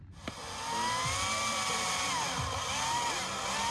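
Makita chainsaw starting with a click about half a second in, then running and cutting through a log, its motor whine rising and then dipping in pitch several times as the chain bites into the wood.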